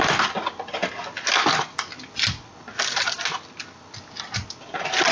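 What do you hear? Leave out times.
Irregular crinkling, tearing and clicking handling noises as a sealed box of 2014 Sterling football cards is opened, in short separate bursts with quiet gaps between.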